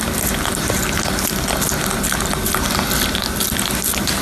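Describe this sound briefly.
A dog licking peanut butter off its nose.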